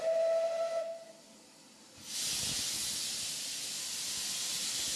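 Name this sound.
steam locomotive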